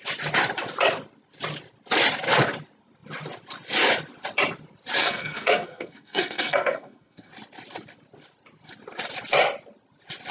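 Wooden utensil pushing and packing spinach leaves down into a blender jar: repeated rustling, scraping strokes, roughly one or two a second, fewer near the end.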